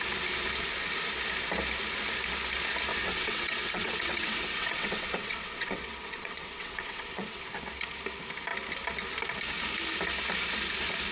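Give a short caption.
Airflow rushing over a camera mounted on a hang glider in flight, with a steady low buffeting rumble and many irregular sharp clicks and rattles from the mount and frame.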